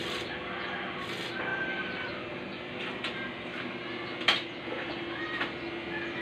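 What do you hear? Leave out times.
Irregular sharp metallic taps and clicks from work fitting a barrel bolt to a metal gate, spread unevenly over a steady low hum.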